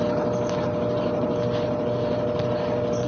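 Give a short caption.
Brastemp 12 kg top-load washing machine on its spin cycle: the motor and spinning basket run with a steady hum and two held high notes.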